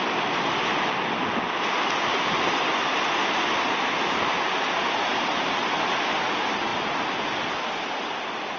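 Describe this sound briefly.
Ocean surf breaking and washing up a sandy beach.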